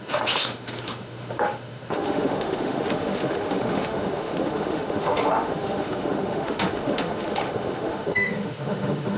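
Glass canning jars and a metal jar lifter clinking as pint jars are lowered into a boiling-water-bath canner, then the steady rush of the water at a rolling boil, with a few more clinks and a brief high beep near the end.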